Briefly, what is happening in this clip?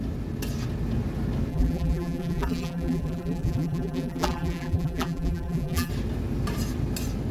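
A metal spoon stirring prawns in garlic butter in a nonstick frying pan, clicking and scraping against the pan a dozen or so times at uneven intervals. Underneath runs the steady sizzle of the frying pan and a low rumble.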